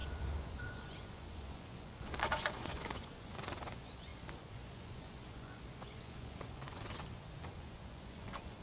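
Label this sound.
bird bathing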